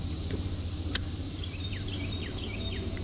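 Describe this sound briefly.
Steady chorus of insects, an even high-pitched drone.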